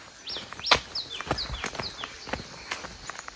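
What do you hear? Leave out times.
Footsteps on a dry dirt track, irregular steps.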